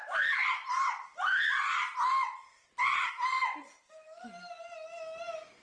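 Children screaming and shrieking in repeated loud bursts for about four seconds, then a child's voice holding one long, wavering note.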